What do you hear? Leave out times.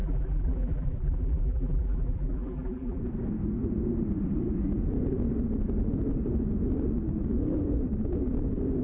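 Jet airliner engines rumbling as the aircraft passes.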